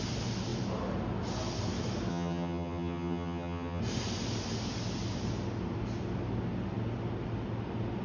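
Hankyu 8000-series electric train at a station platform, its equipment giving a steady low hum while compressed air hisses in several bursts, as from the air brakes.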